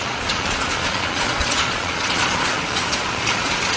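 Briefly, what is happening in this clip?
Steady heavy rain falling, with many small sharp ticks of drops striking close by.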